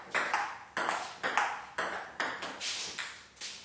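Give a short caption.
Table tennis ball clicking back and forth off paddles and the table in a long, quick rally. A few scattered hits come first.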